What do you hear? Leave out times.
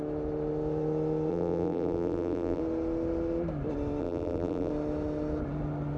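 2015 Kawasaki Z800's inline-four engine through an Akrapovic exhaust, heard from the rider's seat on the road.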